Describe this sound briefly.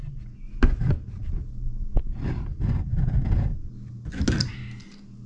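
Irregular clunks, scrapes and a few sharp clicks as a golf-cart engine block and tools are handled and moved about on a workbench.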